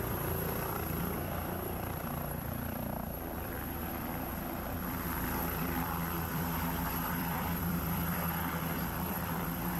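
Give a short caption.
Air ambulance helicopter with its turbines and rotors running at full power, lifting off from the ground into a low hover. A steady, loud noise with a constant high whine over it.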